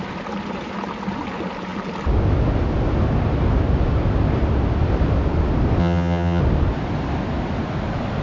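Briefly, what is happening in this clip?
Whitewater of a mountain river rushing over rocks in rapids, a steady loud noise of water.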